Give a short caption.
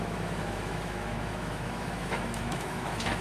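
Sumitomo 265 hydraulic excavator's diesel engine running steadily as it dumps soil.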